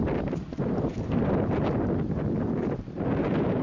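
Wind buffeting the camera microphone: a loud, uneven rush of noise with a couple of short lulls.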